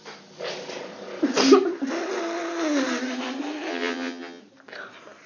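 A long fake fart noise blown through the lips into cupped hands, lasting about three seconds: it starts with a sharp blast and then buzzes on, sagging slightly in pitch before it dies away.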